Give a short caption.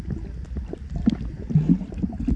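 Muffled underwater sound picked up by a camera held underwater over a coral reef: a constant low rumble of moving water with many irregular small clicks and knocks.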